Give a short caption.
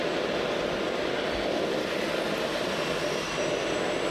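Radio-controlled model machinery running with a steady mechanical noise.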